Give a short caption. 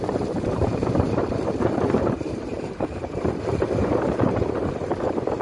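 Motorcycle running while being ridden along a road, heard from a camera mounted on the bike.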